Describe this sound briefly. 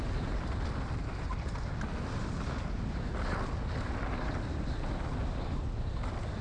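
Wind buffeting the rider-mounted camera microphone during a fast downhill mountain bike descent, a loud, steady rushing noise.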